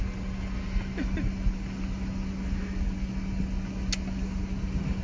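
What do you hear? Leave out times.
Airliner cabin noise: a steady drone with a constant low hum.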